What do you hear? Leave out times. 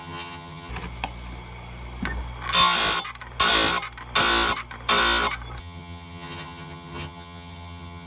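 Power Fist bench-mounted chainsaw chain grinder: the motor hums steadily while the wheel is brought down onto a cutter in two or three short grinding passes.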